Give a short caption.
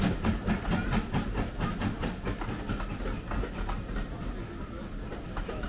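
Steam locomotive working a train, its exhaust chuffing in a steady beat and growing louder as it approaches.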